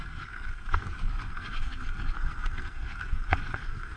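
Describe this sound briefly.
Mountain bike ridden fast over a bumpy dirt trail: wind buffets the camera microphone, the tyres rumble, and the bike knocks and rattles over bumps, with a steady mid-pitched whir underneath.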